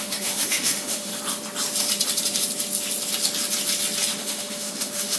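Toothbrushes scrubbing teeth: faint, quick, scratchy rubbing made of many short back-and-forth strokes.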